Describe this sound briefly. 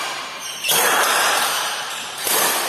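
Badminton rally in a large echoing hall.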